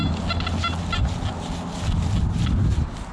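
Nokta Anfibio metal detector giving a quick run of short beeps as its coil is swept over the grass, with a few scattered ones after.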